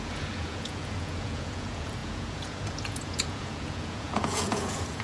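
Hands moving raw chicken leg pieces on a plate: a few faint soft pats and clicks over a steady low hum, a little busier about four and a half seconds in.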